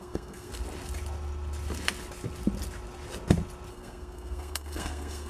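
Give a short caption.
Cardboard product box being handled and opened: scattered taps, scrapes and knocks.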